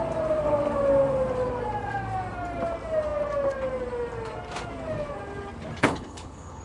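Tokyu 9000 series electric train's VVVF inverter whining inside the car, falling steadily in pitch as the train brakes and slows, and fading out about five seconds in. A single sharp click follows about five and a half seconds in.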